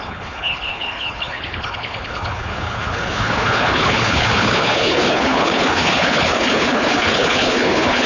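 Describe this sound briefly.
Passenger train passing the level crossing.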